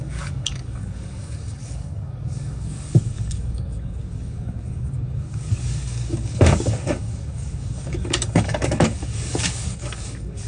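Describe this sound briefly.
Solder balls poured from a small plastic bottle onto a CPU reballing stencil and rolling across its metal sheet.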